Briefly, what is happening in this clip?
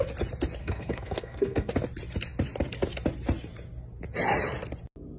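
A white-bellied caique hopping and stepping about on a laptop keyboard.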